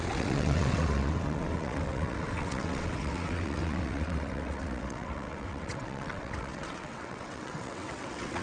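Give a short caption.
Street traffic noise.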